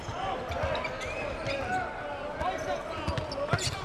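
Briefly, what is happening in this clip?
Basketball game sounds on a hardwood court: sneakers squeak in many short, sharp glides, and a ball bounces with hard thuds.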